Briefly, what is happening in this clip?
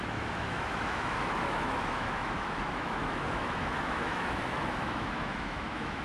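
Road traffic on a city street.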